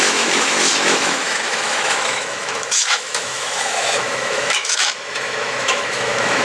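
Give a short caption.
QTJ4-26A concrete block making machine running.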